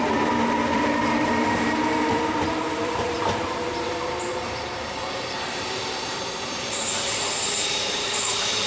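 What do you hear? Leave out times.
Regional electric train of double-deck Vivalto coaches with an E.464 electric locomotive running through the station.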